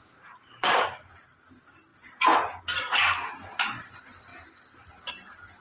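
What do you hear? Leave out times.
Slotted metal spatula scraping and knocking against a steel pot while stirring a thick mushroom curry, in several separate strokes with short pauses between.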